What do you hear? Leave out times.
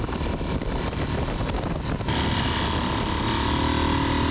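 Freshly repaired Mercury F3.5 single-cylinder four-stroke outboard motor running steadily under way, with wind and water rush.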